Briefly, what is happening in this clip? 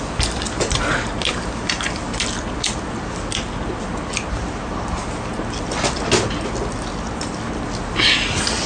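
People eating fried chicken close to the microphone: scattered wet chewing and mouth clicks with a few light knocks, unevenly spaced throughout.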